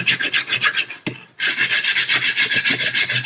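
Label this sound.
sanding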